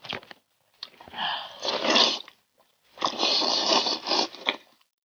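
Close-miked chewing and crunching on spicy beef knuckle bone, gnawing the meat and gristle off it. A few sharp clicks come first, then two longer stretches of dense crunching.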